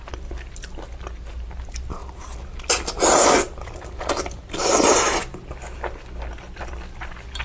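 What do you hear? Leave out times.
Close-miked mouth sounds of a person eating: steady chewing with small wet clicks.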